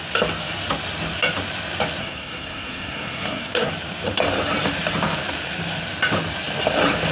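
Sliced onions sizzling in hot oil in a pressure cooker, being softened only until pink. A spatula stirs them, scraping and knocking against the pot in irregular strokes every half second to a second.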